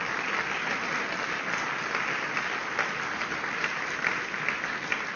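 Audience applauding steadily, many hands clapping.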